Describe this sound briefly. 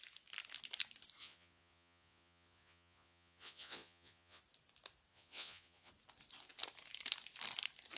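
Clear plastic watch wrapping crinkling and rustling as it is handled and pulled off the watch, in irregular bursts.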